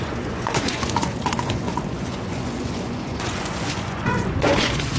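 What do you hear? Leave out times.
Knocks and clattering of a bicycle being ridden and handled on a concrete pool deck.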